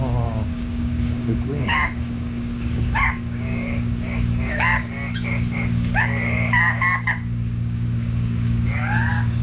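Bird calls: a series of loud, downward-sweeping calls every second or two, with a quick run of them about six and a half seconds in, over a steady low hum.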